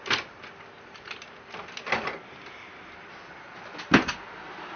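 Hard plastic clunks and clicks of HP LaserJet 2840 toner cartridges being pulled out of the printer's rotating carousel: three separate knocks, the loudest about three and a half seconds in.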